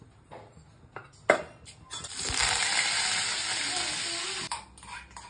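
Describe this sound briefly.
Hot oil sizzling in an iron kadai for a tempering.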